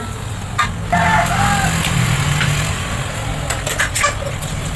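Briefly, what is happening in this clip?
Spatula stirring sauce-coated chicken, shrimp and onion in a wok as they sizzle, with a quiet steady hiss.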